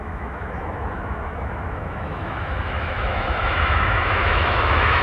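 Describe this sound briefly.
Boeing 737 MAX 8 jet airliner passing by on its landing approach.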